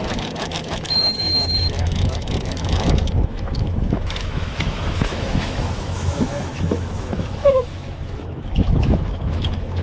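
Boat's outboard engines idling with a low steady hum under wind on the microphone, with scattered knocks and a short high beep about a second in.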